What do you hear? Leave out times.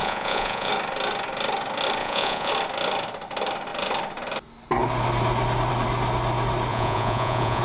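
Commercial planetary stand mixer running with a steady motor hum as it churns flour and dough in its steel bowl.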